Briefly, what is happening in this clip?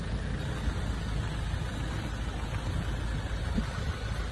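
Ford Ranger's 2.2 TDCi four-cylinder diesel idling steadily as a low rumble.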